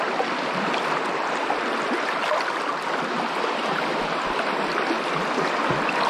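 Shallow sea water lapping and washing steadily around the wader and the landing net, with a few faint clicks.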